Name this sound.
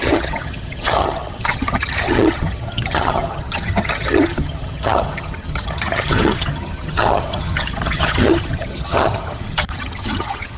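water splashing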